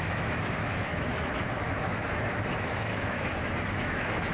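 Steady low rumble with a faint hiss: outdoor background noise.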